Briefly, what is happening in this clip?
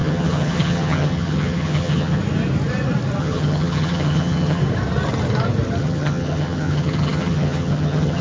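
Steady low rumble of street traffic with indistinct voices in the background.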